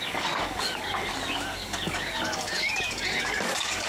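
Birds chirping: many short, arched chirps in quick succession, with a high buzzy trill a little past three seconds in and a brief rustle near the end.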